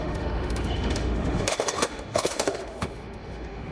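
Shopping cart rolling over a hard store floor with a low rumble and rattle, then a short run of sharp knocks and clatters about two seconds in, as the boxes and pans in the cart are jostled.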